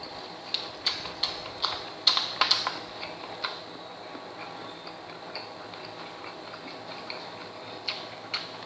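Eating sounds: irregular light clicks and taps, a quick run of them in the first few seconds and a few more near the end, over a faint steady hum.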